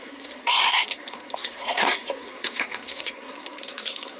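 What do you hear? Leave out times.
Crinkling and tearing of a trading-card pack wrapper being opened by hand, with the cards handled close to the microphone.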